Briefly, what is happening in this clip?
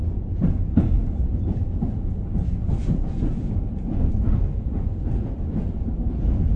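Narrow-gauge railway carriage in motion, heard from inside: a steady low rumble of the running gear with irregular clicks and knocks as the wheels pass over rail joints and points.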